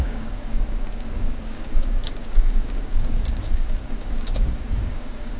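Computer keyboard and mouse clicks, tapped in short scattered clusters over a low steady hum.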